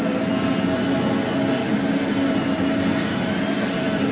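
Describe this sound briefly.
Heavy diesel engine and hydraulics of a Volvo tracked feller buncher running steadily under load while its Satco 630 felling head grips and cuts a tree.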